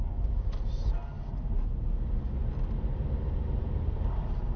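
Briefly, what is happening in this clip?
Cabin of a 2004 Seat Ibiza 1.8 20-valve turbo on the move.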